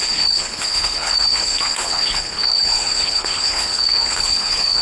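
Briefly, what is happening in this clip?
Night insects chirring in a steady high-pitched drone.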